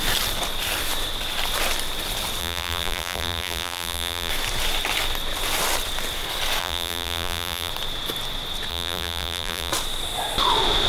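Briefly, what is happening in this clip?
Footsteps crunching through leaf litter and brush on the forest floor, irregular and close.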